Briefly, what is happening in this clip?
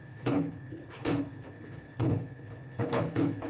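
A yellow-crested white cockatoo flapping its wings hard, heard as a string of dull thumps and flutters in quick clusters of two to four, with short pauses between.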